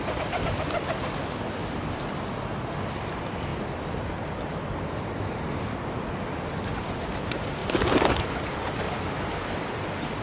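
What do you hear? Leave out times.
Feral pigeons cooing over a steady background hiss.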